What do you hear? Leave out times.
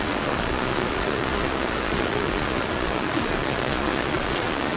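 Steady rush of falling water, an even hiss with no breaks.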